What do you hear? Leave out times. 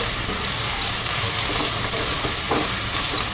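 Sliced onions sizzling steadily in plenty of hot oil in a pan, frying toward brown, with a wooden spatula now and then scraping and tapping against the pan as they are stirred.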